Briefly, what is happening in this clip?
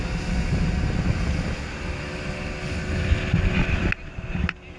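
Motorboat under way: a steady engine rumble with wind noise on the microphone.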